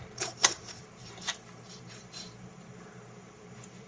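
Wooden fingerboard clicking against a tabletop as it is handled and lifted: three sharp clacks in the first second and a half, then a couple of faint ticks, over a steady low hum.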